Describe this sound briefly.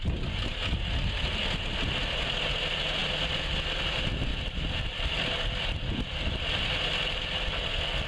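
John Deere 2020 tractor's four-cylinder gas engine idling steadily.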